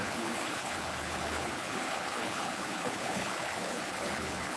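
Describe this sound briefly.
Pork and vegetables frying in a pan with a steady sizzle, broken by scattered clicks and scrapes of a wooden spatula stirring them.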